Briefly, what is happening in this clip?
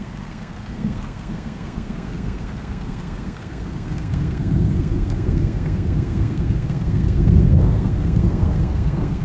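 Rainstorm recording: steady rain hissing.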